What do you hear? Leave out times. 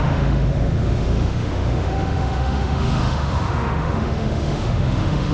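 Small mini bike engines running steadily as riders pass one after another on a dirt course.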